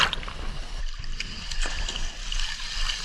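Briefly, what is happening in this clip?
Boat running on open water.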